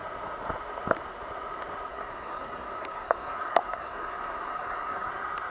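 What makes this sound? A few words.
water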